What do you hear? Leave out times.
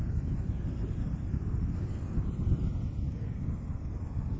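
Gusty wind buffeting the microphone in a steady low rumble, over small waves washing against shoreline rocks.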